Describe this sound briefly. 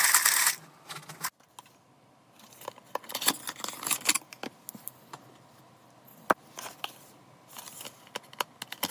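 Hands handling plastic packaging and containers: light clicks, taps and crinkles throughout.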